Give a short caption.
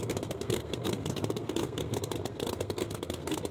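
A drag race car's open-exhaust engine idles loudly, with a fast, choppy pulse.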